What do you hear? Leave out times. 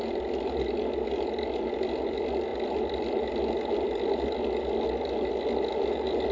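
Steady wind and road noise from a bicycle-mounted camera on a moving road bike.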